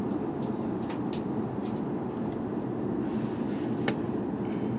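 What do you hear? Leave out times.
Airliner cabin noise in flight: a steady, low rushing drone that does not change, with a few faint clicks now and then.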